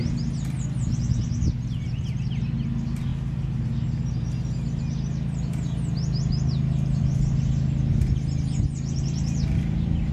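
Songbirds chirping in quick runs of high, falling notes over a steady low hum.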